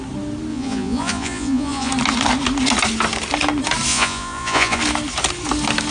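Paper pages of a handmade junk journal being turned and handled, crisp rustles and taps coming thick from about two seconds in. A soft tune with a wavering pitch runs underneath.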